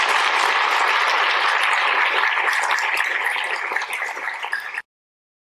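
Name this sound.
audience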